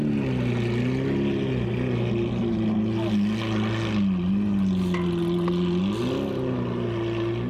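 Lamborghini Aventador's V12 engine through a straight-piped Akrapovic exhaust, running at low revs with its pitch wavering gently up and down under light throttle.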